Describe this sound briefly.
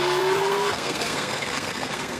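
Racing motorcycle engine heard from on board. Its revs climb under acceleration and fall back in several long sweeps.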